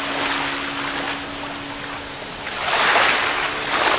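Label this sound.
ocean waves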